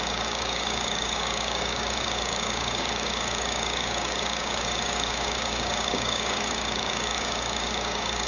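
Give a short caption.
16 mm film projector running: a steady mechanical whirring clatter with a constant high whine.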